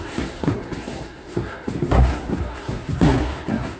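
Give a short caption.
Boxing sparring: irregular thuds of gloved punches and footwork on the padded ring mat.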